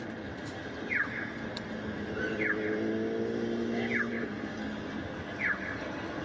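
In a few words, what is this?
chirp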